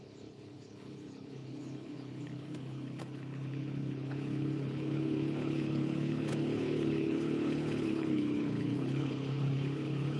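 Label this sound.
motorcycle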